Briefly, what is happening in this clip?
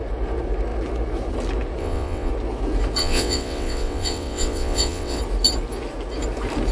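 A 4x4 crawling over a rough gravel track, heard from inside the cab: a steady low engine and tyre rumble with scattered knocks and rattles.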